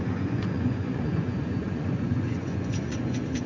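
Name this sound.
kitchenware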